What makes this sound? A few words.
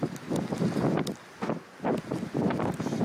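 wind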